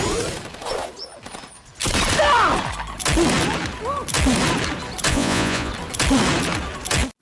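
Rapid bursts of gunfire-like shots from a Nerf blaster battle, in several clusters starting about one and a half seconds in, with brief shouted voices among them.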